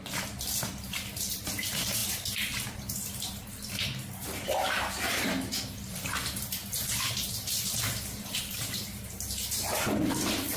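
Bath water splashing and trickling in irregular bursts, a little louder about four and a half and nine and a half seconds in.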